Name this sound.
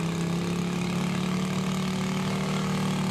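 tractor engine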